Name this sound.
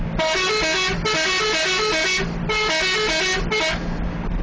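bus horn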